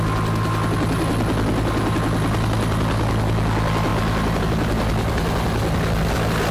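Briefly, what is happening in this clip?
Bell UH-1 'Huey' helicopter flying past, the rapid, steady thumping of its two-bladed main rotor over the turbine's whine.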